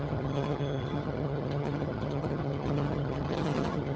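Interior running noise on the upper deck of a double-decker bus: a steady engine drone with tyre noise on a wet road, and a brief clatter of rattles and knocks about three and a half seconds in.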